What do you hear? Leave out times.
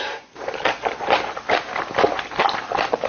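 Close-miked eating sounds of braised kimchi stew with pork and rice.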